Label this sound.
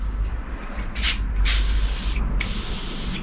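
spray can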